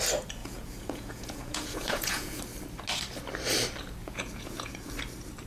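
Chewing a spoonful of pasta salad close to the microphone: soft wet mouth noises with a few light clicks.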